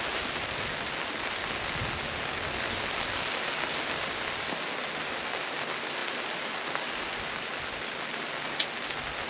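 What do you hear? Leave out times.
Gentle rain falling steadily.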